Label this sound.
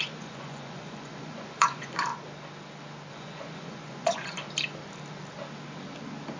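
dripping water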